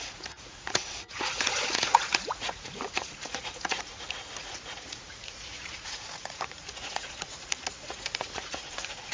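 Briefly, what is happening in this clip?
Water splashing and sloshing as young macaques swim and paddle in a shallow pool, in scattered bursts.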